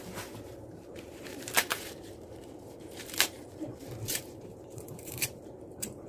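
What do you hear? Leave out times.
Fresh curly kale leaves being torn and stripped off their stems by hand: a series of short, crisp rips and snaps.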